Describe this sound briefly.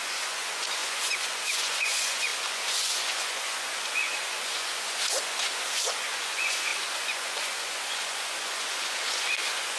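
Outdoor ambience with a steady hiss. A bird repeats a short, high, flat whistled note about a dozen times, and there are scattered clicks and rustles.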